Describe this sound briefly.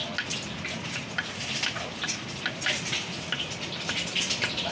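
Kitchen knife chopping vegetables on a round wooden chopping block.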